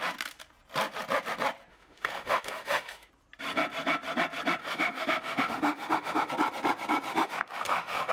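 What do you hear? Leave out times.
Hand saw cutting through a weathered wooden plank, in quick back-and-forth strokes in three runs with short pauses between them.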